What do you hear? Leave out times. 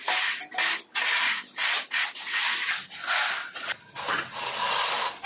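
Hand plastering tools scraping and rubbing over a wet sand-and-cement mortar floor bed as it is levelled and smoothed: many irregular rasping strokes in quick succession.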